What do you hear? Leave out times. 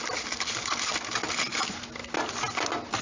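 Plastic air-cushion packaging and plastic film crinkling and rustling as they are handled and pulled from a cardboard box.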